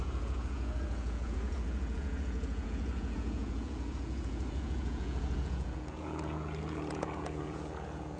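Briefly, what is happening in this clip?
Piston engine of a propeller aircraft, a North American T-6 Texan, running at low power with a steady low drone.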